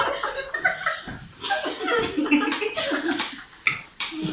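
People chuckling and laughing quietly in short bursts, broken by brief pauses.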